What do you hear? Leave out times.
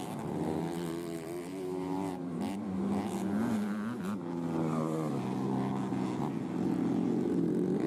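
Modified underbone motorcycles racing on a dirt grasstrack, their engines revving up and easing off again and again, several overlapping at once.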